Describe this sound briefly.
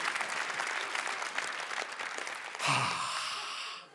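Studio audience applauding.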